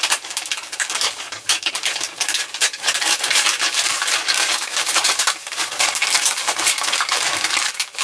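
Plastic postal bag being opened by hand, crinkling and rustling in a dense, continuous run of crackles.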